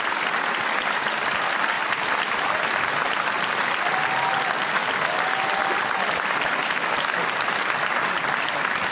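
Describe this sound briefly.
Theatre audience applauding steadily after the close of a play.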